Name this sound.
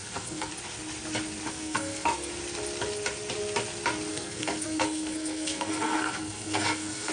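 spatula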